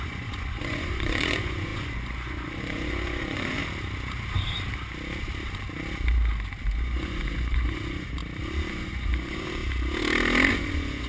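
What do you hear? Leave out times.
Dirt bike engine running under way, its pitch rising and falling with the throttle, over a steady low wind rumble on the handlebar-mounted camera. Several sharp knocks and rattles from the bike going over bumps.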